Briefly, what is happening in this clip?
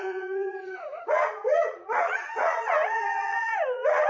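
Two huskies howling: long, wavering howls that rise and fall in pitch, in several runs with short breaks.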